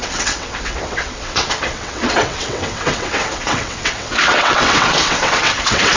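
Footsteps crunching and scraping over debris and broken glass on the floor of an abandoned PCC streetcar, as a scatter of small clicks with a louder stretch of crunching about halfway through.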